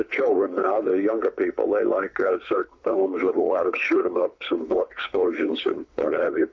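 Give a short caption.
A man talking over a telephone line, his voice thin and narrow as on a phone call.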